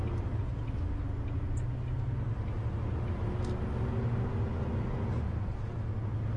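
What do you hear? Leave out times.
Steady low drone of a semi-truck's diesel engine and road noise, heard from inside the cab while driving.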